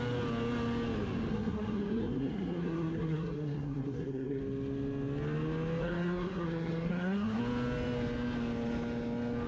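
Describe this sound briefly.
Snowmobile engine running under way, heard from the rider's seat.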